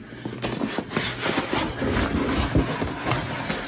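Cardboard subscription box being opened by hand: steady rustling and scraping of the lid and flaps, with a light knock about two-thirds of the way through.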